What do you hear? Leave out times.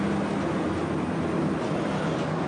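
Steady rushing background noise, like road traffic.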